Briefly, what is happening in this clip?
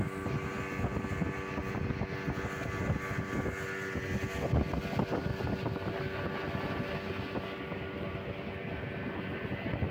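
Motorboat engine running steadily under way, a constant drone with wind buffeting the microphone.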